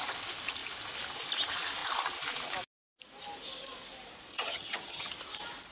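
Chicken karahi curry sizzling in an aluminium pot while a spatula stirs it, with a few sharp knocks of the spatula against the pot in the second half. The sound cuts out for a moment about halfway, and after that a steady high-pitched whine runs under it.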